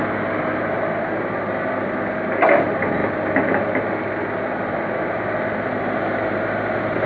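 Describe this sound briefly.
Excavator's diesel engine running steadily while it loads a dump truck.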